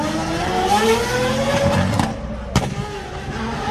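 Car engine accelerating: its pitch climbs steadily for about two seconds, then holds roughly level. A single sharp crack about three seconds in.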